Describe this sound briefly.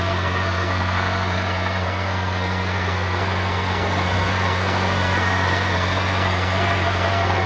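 2003 Honda CB750 Nighthawk's air-cooled inline-four idling steadily.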